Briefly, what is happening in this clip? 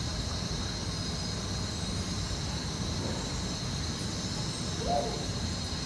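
Steady background hiss with a faint high, even ringing band and a low rumble.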